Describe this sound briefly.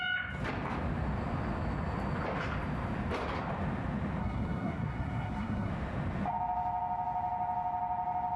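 Kitakyushu Monorail train running between stations: a steady low rumble of its rubber tyres and drive on the concrete track beam.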